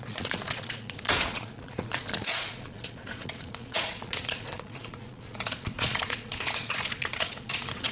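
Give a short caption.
Thick plastic packaging bag crinkling and rustling in the hands as it is poked and torn open, with irregular sharp clicks and crackles.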